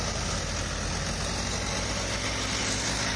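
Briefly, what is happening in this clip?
Tractor diesel engines running hard under load.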